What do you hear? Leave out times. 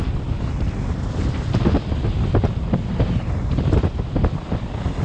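Wind buffeting the microphone of a camera riding on a recumbent bike coasting fast downhill, a loud steady rumble. Short knocks break through it now and then.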